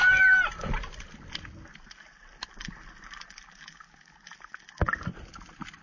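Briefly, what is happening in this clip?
Underwater sound through a diving camera.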